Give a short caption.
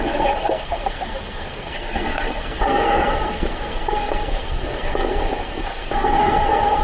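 River current heard underwater: irregular, muffled gurgling and bubbling over a rocky riverbed, with a few scattered sharp clicks.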